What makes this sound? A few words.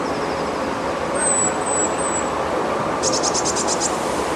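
birds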